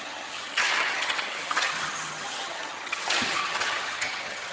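Ice hockey play: skate blades scraping the ice, with several sharp clacks of sticks and puck, the loudest about a second in.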